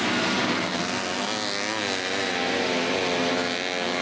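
Engines of several Honda Odyssey and Pilot off-road buggies racing, their pitch wavering up and down as the drivers work the throttle.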